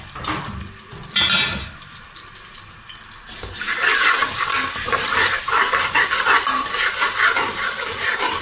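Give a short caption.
Pounded green chilli and garlic paste frying in hot oil in a pressure cooker as a tadka, with a metal spoon stirring and scraping the pot.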